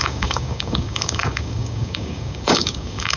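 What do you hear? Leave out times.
Plastic piping bag crinkling and crackling as it is squeezed and handled.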